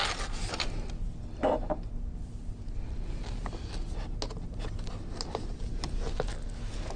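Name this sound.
aluminium foil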